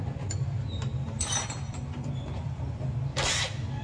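Engine parts being handled during teardown: light metallic clicks and a short ringing scrape about one and a half seconds in, then a louder brief rushing noise about three and a half seconds in, over a steady low hum.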